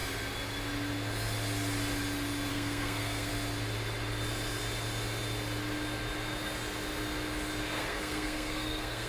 台北市立美術館, Taiwan - Construction
Construction, Aircraft flying through